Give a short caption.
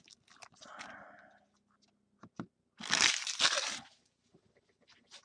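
Foil wrapper of a 2016 Playbook football card pack being torn open and crumpled by hand.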